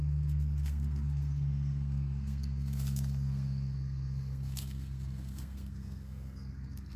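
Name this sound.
hum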